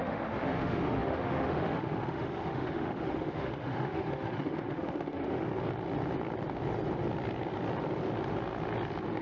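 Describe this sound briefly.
Mil Mi-8 helicopter flying low and close: the main rotor beating over the steady running of its twin Klimov turboshaft engines.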